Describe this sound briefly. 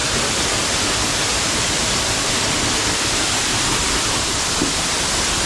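Waterfall pouring steadily onto rocks into a shallow pool: a constant, even rush of water.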